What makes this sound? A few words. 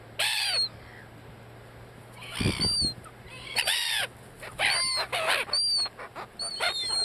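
gull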